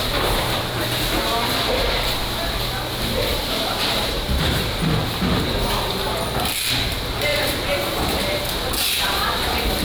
保安市場, Tainan City - Walking in the market
Walking in the market